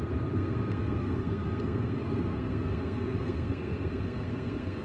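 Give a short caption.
Self-built Chinese diesel heater running in a hard case, a steady drone with a faint whine that drifts slightly lower.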